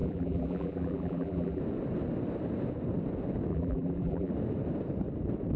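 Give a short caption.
Wind buffeting the microphone of a rider-mounted camera on a galloping racehorse: a steady, loud, low rumble of rushing air.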